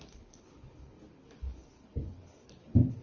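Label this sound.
camera handling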